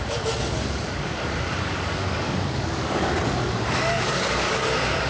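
A motor vehicle heard as a steady low rumble, swelling into a louder hiss about two and a half seconds in and easing off near the end, as a vehicle passing by.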